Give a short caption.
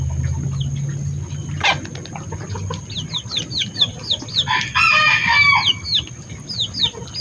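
A flock of bantam chickens clucking and giving many short, high chirps.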